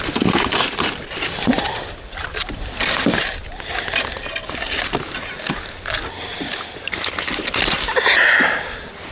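Irregular clicks and knocks of a thornback ray being handled and unhooked on a plastic fishing kayak, the hook, line and gear tapping against the hull.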